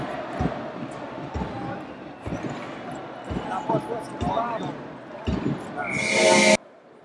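Ice hockey arena sound: crowd chatter with sharp knocks of sticks and puck on the ice and boards every second or so. Near the end a louder rising swell of noise cuts off suddenly, followed by a few more knocks.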